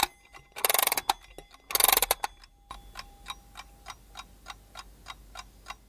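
Two short bursts of rapid ratcheting clicks, then a steady mechanical tick of a timepiece, about three ticks a second, until near the end.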